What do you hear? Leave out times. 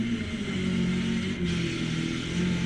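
Nissan Micra banger's engine, heard from inside the stripped cabin, revving up and down as it races.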